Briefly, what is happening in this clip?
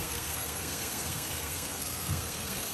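Water running steadily.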